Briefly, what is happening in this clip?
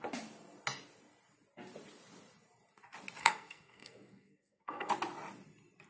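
Clicks and short knocks of objects being handled and set down on a hard surface. Two faint clicks come first.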